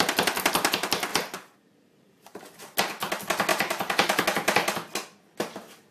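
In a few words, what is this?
food chopper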